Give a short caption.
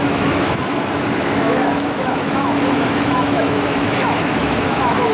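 Busy city street: traffic noise with a steady low hum running through most of it, under indistinct voices of passers-by.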